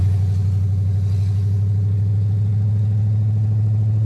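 Pickup truck's engine and exhaust running steadily while driving, heard from inside the cab: a super loud, deep, even drone.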